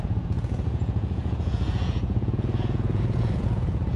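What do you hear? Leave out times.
Steady, low engine noise from a truck loaded with acacia logs climbing a muddy forest track, mixed with the engine of the vehicle following close behind.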